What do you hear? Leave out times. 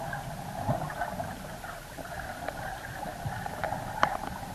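Muffled underwater water noise picked up by a camera in a waterproof housing while snorkelling: a low rumble and slosh that swells and fades.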